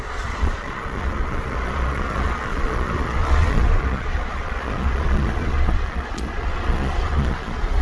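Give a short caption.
Road and engine noise heard inside a moving car's cabin: a steady low rumble.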